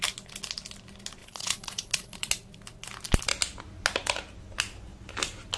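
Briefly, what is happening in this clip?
Anti-static foil bag crinkling as it is handled and opened to take out a stepper motor driver board: a string of sharp crackles.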